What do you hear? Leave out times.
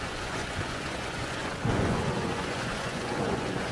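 Heavy rain falling steadily on a tent.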